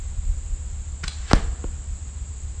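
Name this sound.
slingshot shot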